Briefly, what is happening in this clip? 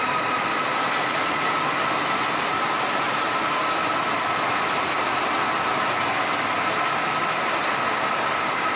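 Hydraulic double-chuck spindle veneer lathe running: a steady mechanical noise with a constant high whine.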